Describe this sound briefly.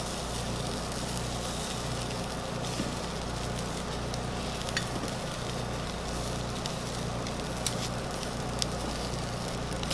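Chicken pieces sizzling on a wire grill over charcoal.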